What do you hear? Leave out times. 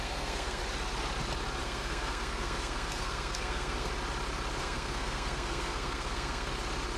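Mercedes-Benz Actros truck's diesel engine idling steadily close by.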